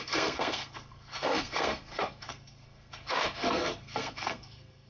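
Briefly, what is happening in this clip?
A knife sawing and rasping through a tough, fire-dried animal hide in short, irregular strokes with brief pauses between them.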